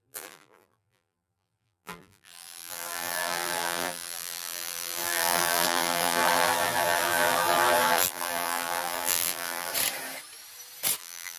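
A few sharp clicks, then a power tool's motor runs continuously for about eight seconds, building up from about two seconds in and dropping away near the end.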